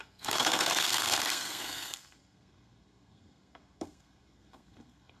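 Cordless impact driver hammering for about a second as it loosens the screw of a band clamp on a dry sump oil tank, then winding down, followed by a single small knock.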